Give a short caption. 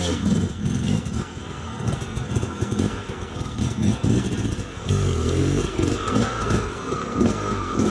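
Off-road motorcycle engines revving up and dropping back in uneven bursts as the bikes claw up over rocks.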